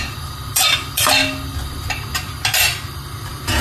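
Flat metal spatula scraping and knocking against a kadai as sliced onions are stirred in hot oil: about four sharp clacks, one followed by a brief metallic ring.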